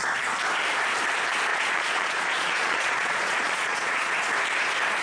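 Audience applauding, starting abruptly just after the start and keeping up a steady level.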